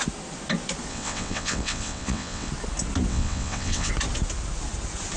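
Small wooden kitchen cabinet doors being opened and handled, giving a series of sharp clicks and knocks with things shifting inside; the loudest knock comes about three seconds in.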